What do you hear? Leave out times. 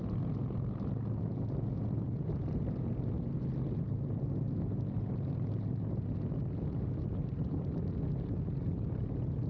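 Harley-Davidson Fat Boy's V-twin engine running steadily while riding at road speed, heard close up from a frame mount, mixed with wind and road noise.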